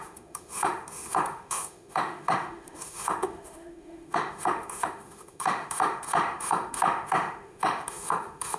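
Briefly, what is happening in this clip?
Sakai Takayuki Damascus gyuto chef's knife chopping shallots on a wooden cutting board.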